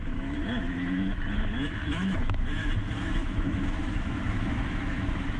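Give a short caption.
Motocross dirt bike engine heard onboard under race riding, revving up and dropping back again and again as the rider shifts and opens and closes the throttle.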